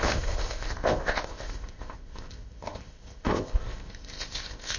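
Foil trading-card pack wrapper crinkling and rustling in the hands, with a few short irregular clicks and knocks of handling.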